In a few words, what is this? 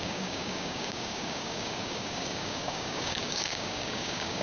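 crunch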